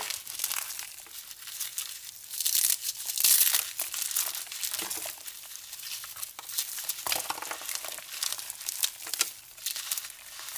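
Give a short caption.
Brittle blocks of pressed powder crunching and crumbling as they are crushed.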